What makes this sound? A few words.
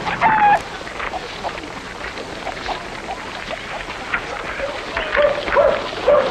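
dog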